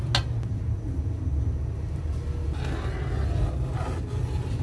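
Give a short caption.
Metal spoon stirring thick spaghetti sauce in a metal pan, scraping and rubbing against the pan with occasional sharp clicks. A steady low rumble runs underneath throughout.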